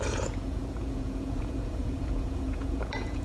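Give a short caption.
Metal fork clinking against a ceramic noodle bowl in several sharp clicks, between soft mouth sounds of eating ramen noodles. A low steady hum runs underneath.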